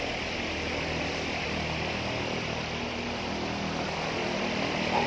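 Steady, even background hum and hiss with no distinct events.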